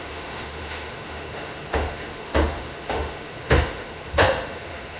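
Five sharp knocks or thuds, about half a second apart, from an unseen source.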